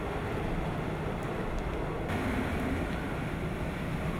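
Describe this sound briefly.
Typhoon-strength wind and driving rain: a continuous rush of noise.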